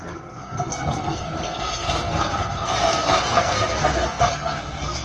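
B2-class articulated tram rolling past, its wheels rumbling and clattering over the rails with a steady high-pitched squeal that builds from about half a second in, is loudest in the second half and eases off near the end.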